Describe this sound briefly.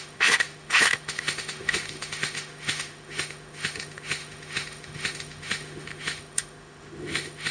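Airsoft rifle firing single shots as sharp snaps.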